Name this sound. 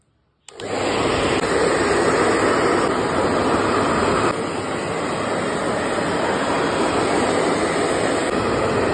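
blow dryer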